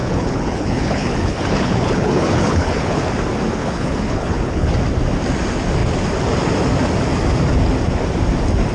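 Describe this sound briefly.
Sea surf washing against the rocks of a stone jetty, a steady rushing wash, with wind buffeting the microphone.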